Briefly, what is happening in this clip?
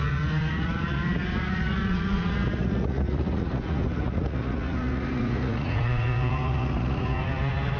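IAME KA100 kart's 100cc two-stroke engine at racing speed, heard from onboard the kart.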